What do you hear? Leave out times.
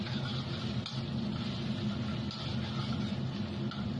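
Pork pieces frying in hot pork lard in a steel wok.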